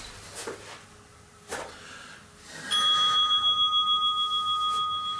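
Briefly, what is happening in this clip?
A few soft knocks and rustles of a person lying down on a yoga mat.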